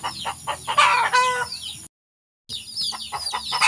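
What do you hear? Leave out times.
Domestic chickens calling.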